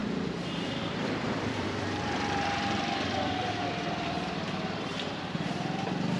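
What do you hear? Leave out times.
City street ambience with a small engine running close by, its hum steady under a constant wash of street noise, with a few sharp clicks.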